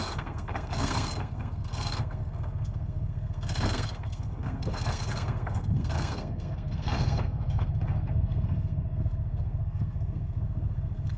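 Chain hoist lowering a sawmill head from a lifting frame: rattling chain and ratchet clicks coming in bursts roughly once a second over a steady low rumble, cutting off abruptly near the end.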